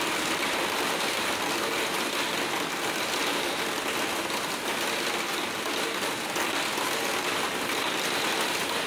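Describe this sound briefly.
Hard rain pattering steadily on a skylight window, a dense, unbroken drumming of drops on the pane.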